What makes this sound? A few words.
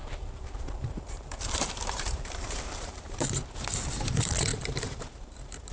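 rustling leaves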